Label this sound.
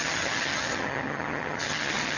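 spray gun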